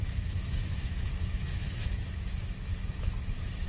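Motorboat engine running steadily with a low hum while the boat is under way.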